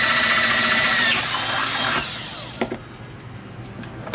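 Electric drill with a 5/16-inch bit boring through a metal wheel-mount bar, its motor running at a steady high whine, then winding down a little over two seconds in. A few sharp clicks follow near the end.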